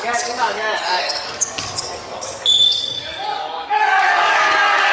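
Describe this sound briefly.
Basketball game in a large indoor hall: a basketball bouncing on the wooden court amid players' shouting voices, which echo in the hall.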